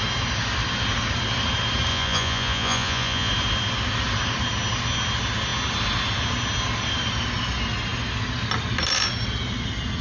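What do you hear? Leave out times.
A hammer striking a steel rivet-setting punch to set a rivet through copper sheet.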